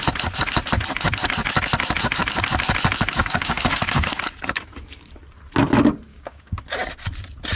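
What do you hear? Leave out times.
Socket ratchet with a 27 mm socket clicking rapidly and steadily as it unscrews the oil filter housing cover of a Peugeot 1.6 HDi diesel anti-clockwise.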